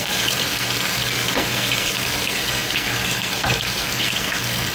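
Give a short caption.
Steak sizzling steadily in a frying pan, with a few sharp clicks of metal tongs.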